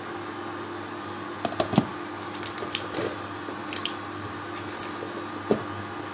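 A glass lid set down onto a frying pan with a couple of sharp clinks about one and a half seconds in, then a few lighter taps, over the steady hum of an induction hob.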